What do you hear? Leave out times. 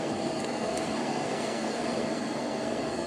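Steady cabin noise inside an Airbus A320 climbing after takeoff: the jet engines and the airflow make an even drone with a few steady tones in it, and there are some faint ticks.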